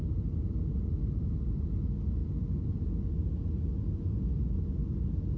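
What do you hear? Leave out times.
Cabin noise of a Boeing 737-500 on final approach with flaps extended: a steady low rumble of its CFM56 engines and airflow, with a steady hum running through it.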